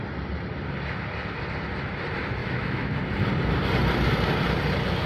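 A pack of small youth dirt-track race cars running their engines, growing louder as they pass close by about three and a half seconds in.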